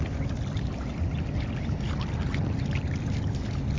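Light, irregular splashing and sloshing of shallow puddle water with small wet ticks, over a steady low wind rumble on the microphone.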